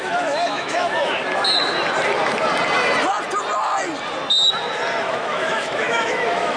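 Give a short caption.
Arena crowd at a wrestling tournament: many people shouting and yelling at once in a large echoing hall, with short shrill whistle blasts now and then from referees on the mats.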